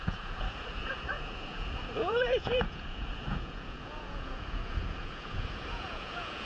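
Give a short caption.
Sea surf breaking and washing up the beach around the legs of people wading, with wind on the microphone.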